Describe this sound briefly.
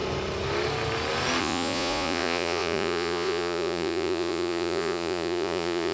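Dodge Ram pulling truck's turbocharged Cummins diesel engine at full throttle, hauling a pulling sled.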